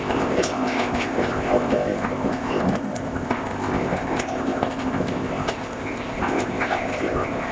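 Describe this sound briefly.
Heritage railway carriage running along the track: a steady rumble of wheels on rail, with irregular sharp clicks as the wheels pass over rail joints.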